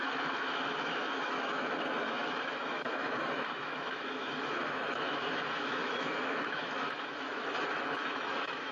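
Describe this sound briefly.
Autorack freight cars rolling past, a steady clatter of steel wheels on the rails with a few sharp clicks.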